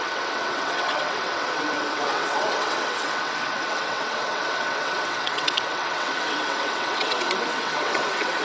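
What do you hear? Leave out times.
H0-scale model train running along the layout, its small electric motor and gearing giving a steady high whine, with a few faint clicks from the track; a murmur of voices sits underneath.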